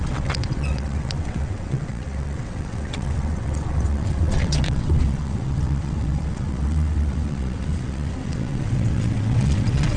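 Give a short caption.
Road noise heard inside a moving vehicle's cabin: a steady low rumble of engine and tyres, with a few faint clicks.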